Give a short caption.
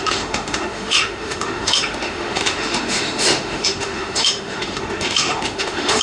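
A spoon clinking and scraping against a glass bowl many times in quick, irregular clicks, mixed with close eating sounds of sipping and chewing.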